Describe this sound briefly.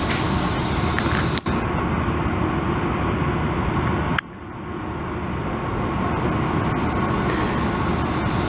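Steady hum of distant road traffic.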